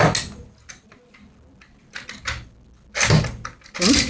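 Plastic clicks and clacks of a Nerf Strongarm toy blaster being handled as its rotating drum is worked for loading darts. A few quick clicks come at the start, then louder clacks in the last second and a half.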